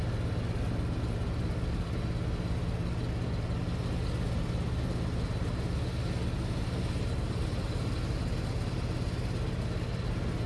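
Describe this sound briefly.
Steady engine hum and road noise heard from inside the cabin of a moving vehicle.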